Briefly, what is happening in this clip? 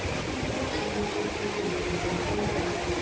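Steady rushing noise from a circling amusement ride, with faint voices in the background.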